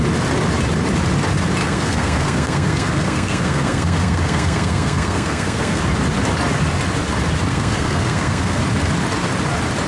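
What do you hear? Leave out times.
Steady rain pattering on a lake's surface.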